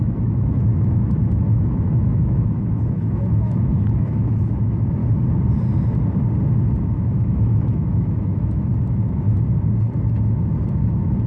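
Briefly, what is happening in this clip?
Steady cabin noise inside a Boeing 737-900 in flight: the rumble of its CFM56 turbofan engines and the airflow past the fuselage, heaviest in the low range with a faint steady hum above it and no change in level.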